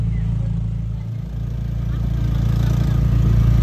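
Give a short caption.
Small passenger vehicle's engine running steadily as it drives along, heard from inside the cabin.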